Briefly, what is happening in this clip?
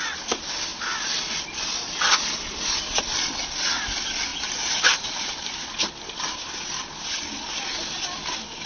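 Hand float rubbing and scraping over freshly applied cement plaster on a wall, an irregular gritty scrape, with scattered light taps and clicks of the tools.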